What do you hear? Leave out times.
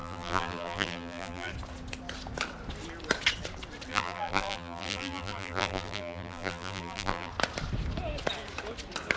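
Pickleball paddles striking plastic pickleballs during rallies on several courts at once: many sharp, irregular pops. Faint voices of players run underneath.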